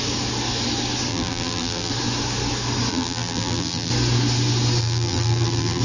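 Steady low drone of a kitchen extractor hood fan, with the hiss of anticucho skewers sizzling on a charcoal grill.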